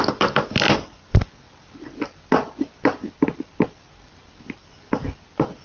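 Clicks and taps of a plastic Littlest Pet Shop figure being handled and set down on a tabletop: a quick run of taps at the start, then single taps every half second or so.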